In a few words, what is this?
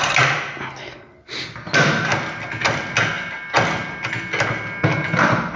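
sewing machine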